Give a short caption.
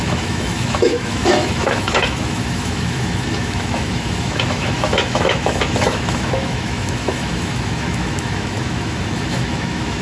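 Steady low rush of commercial gas stove burners under a steel pan of simmering broth, with scattered clinks of pans and utensils.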